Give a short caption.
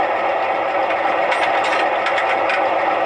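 Atlas O-scale GE 44-tonner model locomotive's onboard sound system playing a steady diesel idle while the model stands still.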